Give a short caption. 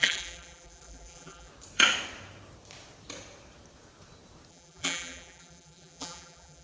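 Sharp metallic clicks and clinks from wheelchair frames and parts being handled and knocked together while getting ready to transfer from one wheelchair to the other. About six separate knocks, some with a brief ring.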